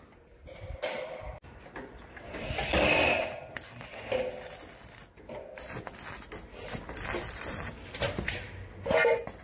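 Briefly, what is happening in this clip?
Stick (arc) welder's electrode crackling and sizzling as it welds steel roof panels, in runs with brief breaks between them.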